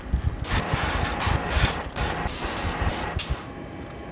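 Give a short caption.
Airbrush spraying paint, a steady hiss broken by many short gaps as the trigger is let off and pressed again.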